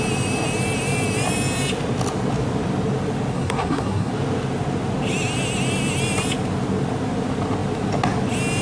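ArrowMax SES Pro motion-control electric screwdriver driving small screws: its tiny motor whirs in three short high-pitched bursts, the pitch wavering slightly. A few sharp clicks fall between the bursts, the loudest near the end.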